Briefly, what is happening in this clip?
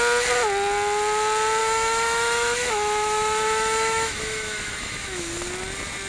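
Sport motorcycle engine heard from the bike itself at speed on a race track.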